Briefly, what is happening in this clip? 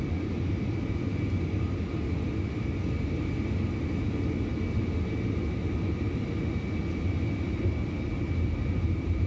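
Airbus A320 cabin noise heard from a window seat during the descent: a steady low rumble of engines and airflow, with a faint high whine held at one pitch throughout.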